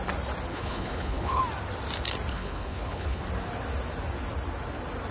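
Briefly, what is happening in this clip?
Steady high-pitched drone of a forest insect chorus, with a low rumble underneath.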